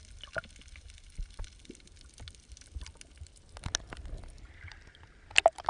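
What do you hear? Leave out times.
Water heard from an underwater camera over a coral reef.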